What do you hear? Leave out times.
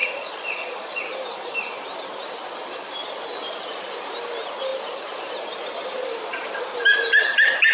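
Small birds chirping and trilling here and there over a quiet outdoor background.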